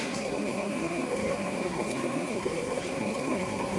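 Steady roar of a gas forge's burner, with a few light metal clicks near the start as the tongs grip and turn the bar in the vise.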